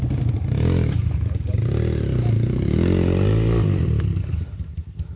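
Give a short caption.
Dirt bike engine running and revving up and down at low trail speed, with knocks and clatter from the bike working over rough ground.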